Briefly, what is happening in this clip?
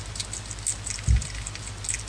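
Hedgehog chewing a snack: faint, irregular quick clicks.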